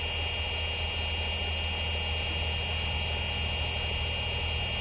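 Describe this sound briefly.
Steady background drone: a constant high-pitched whine over a low rumble, with no distinct knocks or ball catches.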